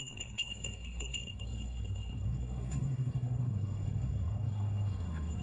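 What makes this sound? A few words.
bell, turkey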